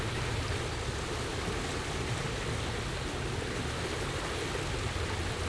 düsselzusammenfluss nahe talstrasse, aufnahmen ass dem frühjahr 2007
soundmap nrw:
social ambiences/ listen to the people - in & outdoor nearfield recordings
neanderthal, talstrasse, düssel